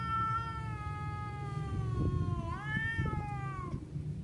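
A cat yowling in one long drawn-out call that slowly sinks in pitch, swells up again nearly three seconds in, then falls and breaks off near the end: the warning yowl of a cat in a standoff with a rival cat.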